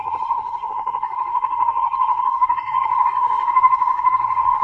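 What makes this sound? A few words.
drone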